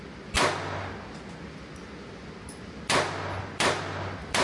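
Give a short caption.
Pistol shots echoing in an indoor range.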